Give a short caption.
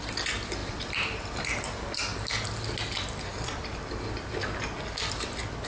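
A person eating by hand close to the microphone: chewing with scattered sharp clicks and crackles as flatbread is torn and food is scooped from a stainless-steel tray.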